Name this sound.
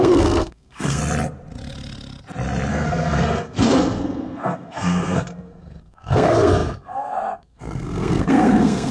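tiger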